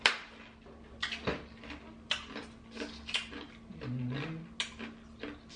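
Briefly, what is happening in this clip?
Eating a seafood boil: sharp, irregular clicks and cracks of crab and crawfish shells being broken open and picked apart, with wet smacking and chewing.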